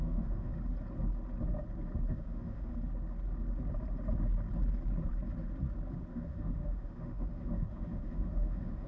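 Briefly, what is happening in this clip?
Wind buffeting the microphone over water noise from a kite-towed kayak out on the water: a steady, low rumble that rises and falls.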